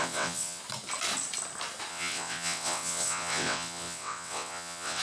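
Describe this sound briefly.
A Maltese, a Golden Retriever and a Husky-German Shepherd mix play-fighting on a hardwood floor: paws scrabbling and claws clicking and knocking on the boards in quick irregular bursts.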